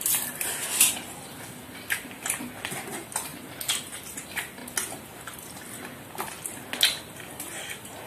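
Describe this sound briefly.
A hand mixing and scooping pakhala, cooked rice soaked in water, in a steel bowl, with eating sounds.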